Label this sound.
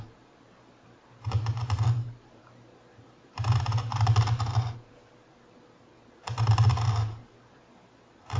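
wood carving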